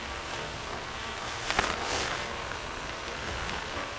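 Steady rush of flowing river water, with a couple of faint clicks about two seconds in.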